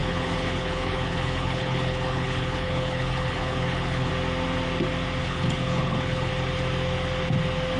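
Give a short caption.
A steady mechanical hum with a few short, light clinks of a metal spoon against the aluminium pot of heating milk.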